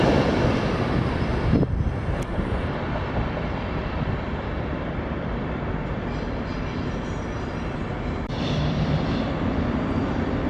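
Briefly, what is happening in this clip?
Passenger trains running through a station.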